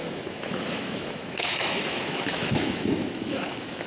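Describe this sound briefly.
Ice hockey play in an arena.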